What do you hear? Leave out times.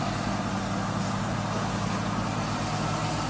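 Heavy diesel engines working hard. First an eight-wheel dump truck's engine revs up and holds as it drives through soft sand.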